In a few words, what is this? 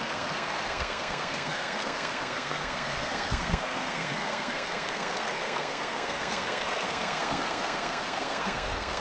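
stream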